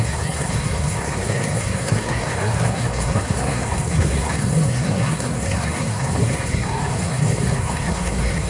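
Aquarium filter running: a steady trickle of water over a low, even hum.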